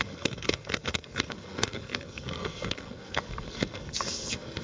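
A dog-drawn rig running over a packed snow trail behind two dogs: a continuous low rumble of movement over snow, with many irregular clicks and rattles. A brief brighter hiss comes about three and a half seconds in.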